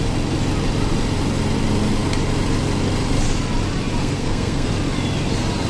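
Electric suction machine running with a steady low hum while a catheter clears a newborn's mouth and nose, with a sharp click near the end.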